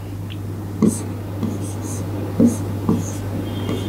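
Stylus writing on an interactive whiteboard screen: a few faint taps and light strokes as letters are drawn, over a low steady hum.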